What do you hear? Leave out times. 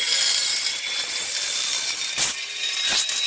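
A power tool working wood.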